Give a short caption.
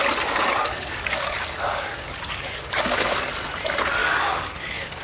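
Water splashing and sloshing in a hole in river ice as a heavy body is pushed under, in uneven splashes.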